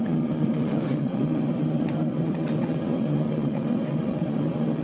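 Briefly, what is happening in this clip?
Steady whooshing noise of a machine or blower running.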